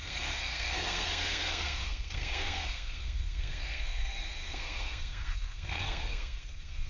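Adventure motorcycle's engine revving up and down repeatedly under load as it climbs a steep, rocky trail.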